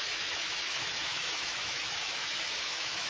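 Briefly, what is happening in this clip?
Shower spray running steadily, an even hiss of falling water.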